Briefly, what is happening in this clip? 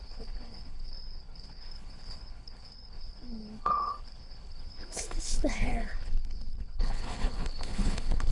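Steady high-pitched chorus of insects, with faint distant voices and a few clicks.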